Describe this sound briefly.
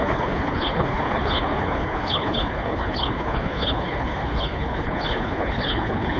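Steady outdoor background noise, like distant traffic.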